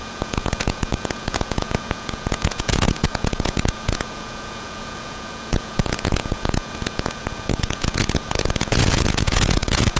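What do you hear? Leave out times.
Crackling static over a steady electrical buzz from an analog FPV video link.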